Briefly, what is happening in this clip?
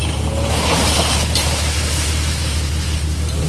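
Jeep Cherokee XJ engine revving hard off-road.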